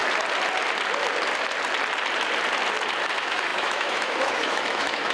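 A crowd applauding, a dense steady clatter of many hands clapping.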